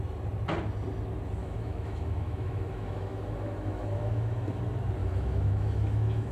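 Steady low machine hum, with a single sharp knock about a second in.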